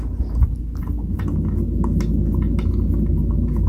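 Light clicks and taps from a Springfield-Stevens Model 15 .22 rifle's action and wooden stock being handled as the action is pressed back into the stock, with a soft knock about half a second in, over a low steady hum.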